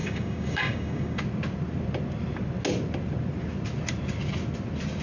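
Two sharp clicks about two seconds apart, with a few faint ticks between: a wooden-handled pastry brush knocking against a butter dish as it is dipped.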